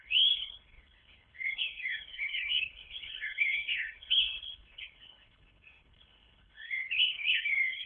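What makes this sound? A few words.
songbird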